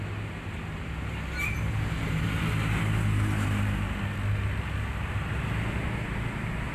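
Road traffic: a motor vehicle engine running past, loudest about three seconds in. A short click is heard about one and a half seconds in.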